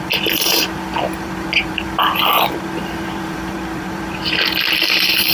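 Close mouth and breath noises from a woman holding her nose shut against hiccups: three short noisy bursts, the last lasting about a second.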